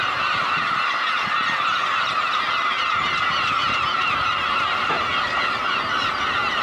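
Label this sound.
gull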